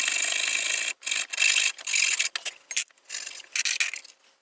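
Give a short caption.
Small hand file rasping along the edges of a slot cut in an aluminium pipe: a few light clicks of tools being handled.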